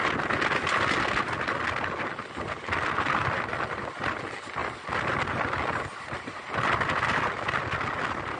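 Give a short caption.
Passenger train running at speed, heard from an open coach doorway: a steady rushing rumble of wheels on the rails, with wind buffeting the microphone in uneven surges.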